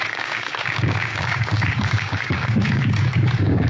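Audience applauding as a new speaker is introduced, a dense patter of clapping with a few voices mixed in.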